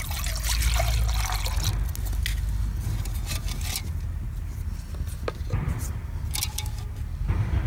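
Water poured from an insulated tumbler into a metal camp pot: a faint trickle for about two seconds, then a few light clicks and taps as the pot and tumbler are handled.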